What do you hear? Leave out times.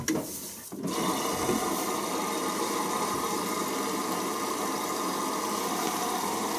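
Hoover Optima OPH714D washing machine starting its cycle.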